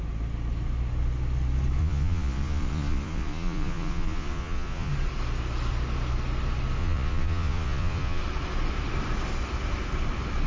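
Car driving along a road, heard from inside: a steady low engine hum under road and wind noise.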